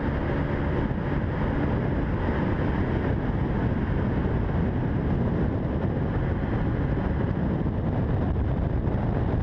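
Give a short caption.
Onboard sound of a SYM GTS 125i scooter riding at speed: wind rushing over the microphone over the hum of its single-cylinder 125 cc engine.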